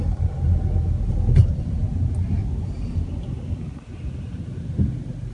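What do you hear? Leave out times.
Low, steady rumble of a car's engine and tyres heard from inside the cabin while driving slowly, with a few sharp clicks scattered through it.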